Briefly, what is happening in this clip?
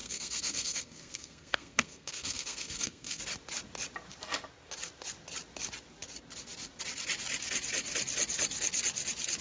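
Hand nail file rasping over a gel-coated fingernail in quick, repeated back-and-forth strokes, with a few sharper ticks: finish-filing the gel to smooth out a small bump.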